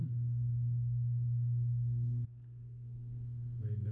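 A loud, steady low hum that drops suddenly in level a little past halfway, then slowly builds back.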